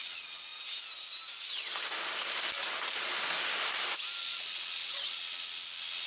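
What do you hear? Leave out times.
Angle grinder running against a thin steel strip, trimming it to a scribed curved line, with a steady high whine.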